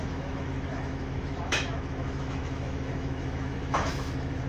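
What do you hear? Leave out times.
Cabin drone of a city bus's engine running steadily, heard from inside among the seats.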